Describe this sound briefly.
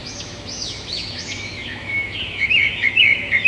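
Birds chirping.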